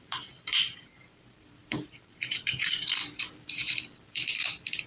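Metal screw barrels of a Conrad Götz violin chinrest being unscrewed by hand: a few separate small clicks, then from about halfway a quick run of light metallic ticks and scrapes as the threads turn.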